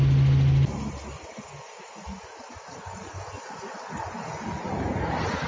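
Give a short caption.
Helicopter cabin noise heard from inside: a loud, steady drone with a strong, constant low hum.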